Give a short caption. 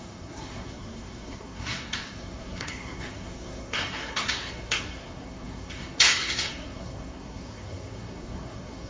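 Hand hammer striking a punch held in tongs on a red-hot 20 mm steel bar resting on an anvil, hot-punching a hole through the bar. About twenty sharp, ringing metal blows come singly and in quick runs of two or three, with pauses between.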